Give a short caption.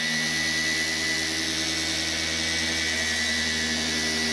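Flex PXE 80 12.0-EC brushless 12-volt cordless mini polisher running flat out at speed 4, with a 3-inch foam pad working against a headlight lens. It gives a steady, even high whine.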